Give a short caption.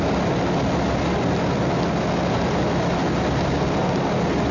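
Just Aircraft SuperSTOL XL's propeller engine running steadily in flight, heard from inside the open-framed cockpit as an even drone with a low hum.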